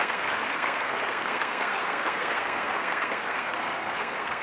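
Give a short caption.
Large audience applauding steadily.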